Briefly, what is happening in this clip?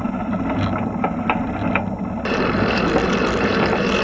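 Steady rushing noise with many small rattles and clicks, picked up by a camera mounted on a road bicycle riding up a steep hill.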